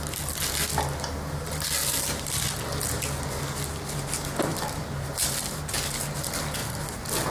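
Dry spice rub being sprinkled by hand over raw pork belly slices on butcher's paper: faint scattered rustling and crinkling of the paper under the hand and falling spice, louder about one and a half seconds in, with one sharp click about five seconds in.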